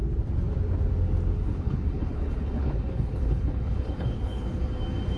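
Cabin noise inside a Mercedes-Benz Sprinter motorhome driving slowly over a corrugated dirt road: a steady low rumble with rattling and shaking of the van body.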